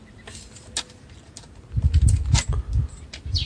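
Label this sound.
bird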